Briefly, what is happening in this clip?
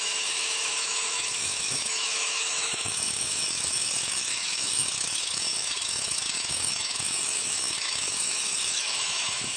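Handheld electric angle grinder grinding a steel cleaver blank cut from an old leaf spring: a steady, high grinding noise of the disc on the steel, running without a break.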